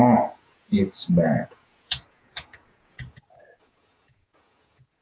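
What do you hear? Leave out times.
Computer keyboard keystrokes.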